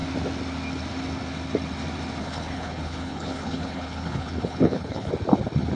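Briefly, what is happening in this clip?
Heavy diesel engine running steadily at a constant pitch.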